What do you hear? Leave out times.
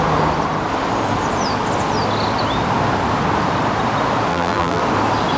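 Woodland ambience: a steady rushing noise, with faint, short high bird chirps now and then.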